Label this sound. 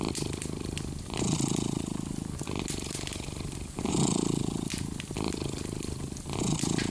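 cat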